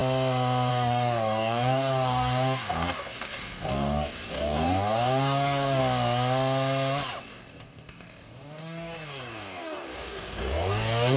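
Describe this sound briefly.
Gas chainsaw cutting through oak branches. The engine revs to full throttle in several long bursts.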